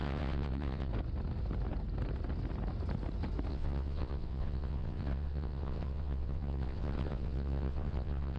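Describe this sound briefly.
Eliminator Daytona speedboat's 1,100 hp supercharged V8 running steadily at speed, a loud continuous low rumble. Wind buffets the microphone throughout and is heavier over some stretches.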